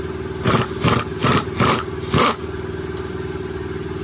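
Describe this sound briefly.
Impact wrench with a long socket extension driving flange bolts on a gearbox's universal joint, hammering in trigger bursts.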